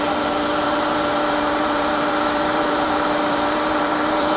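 Steady electric hum of the idling Shigiya GUA-30-150 cylindrical grinder, its grinding wheel stopped. The hum holds a few fixed tones without change.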